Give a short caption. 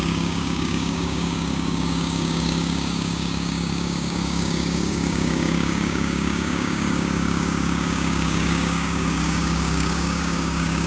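Several walk-behind power trowels with small petrol engines running steadily while their rotating blades smooth a freshly poured concrete slab. The engine note holds a constant pitch throughout.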